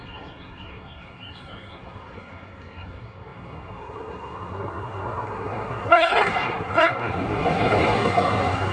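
EN79-001 electric multiple unit approaching on the rails, its rumble building steadily. About six seconds in it gives two short horn blasts. It then passes close with loud rolling noise and a falling whine from its electric drive.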